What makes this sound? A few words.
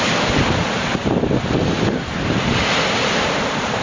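lake waves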